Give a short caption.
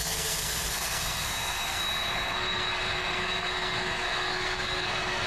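Jet airliner engines at takeoff power: a loud, steady roar with a held low hum and a high whine.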